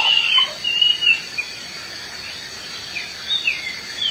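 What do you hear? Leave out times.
Small birds chirping in short, scattered high calls.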